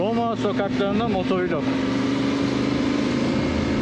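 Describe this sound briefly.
Yamaha Ténéré 700's parallel-twin engine running as the motorcycle rides through city traffic, its pitch rising and falling with the throttle, over steady wind and road noise. A short wavering tone cuts in briefly late on.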